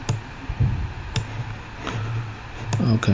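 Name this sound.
computer mouse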